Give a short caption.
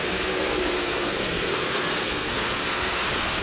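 Engines of cars and motorcycles circling the wall of a well-of-death drum: a loud, continuous, distorted wash of engine noise, with engine pitch rising and falling over and over as the vehicles sweep past.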